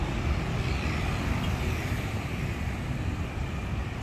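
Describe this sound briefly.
Steady road traffic: cars and motorcycles passing on a busy city street, a continuous low rumble of engines and tyres.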